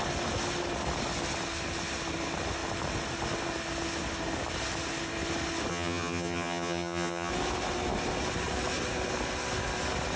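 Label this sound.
outboard motor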